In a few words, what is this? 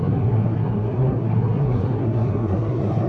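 train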